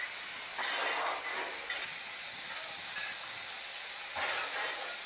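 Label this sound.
steam locomotive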